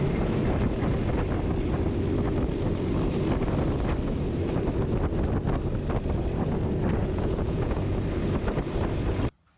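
Loud wind buffeting the microphone of a moving electric snowmobile: a deep, steady rush with no engine note. It cuts off abruptly near the end.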